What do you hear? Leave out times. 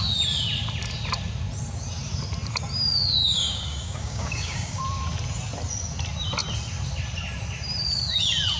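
Birds calling.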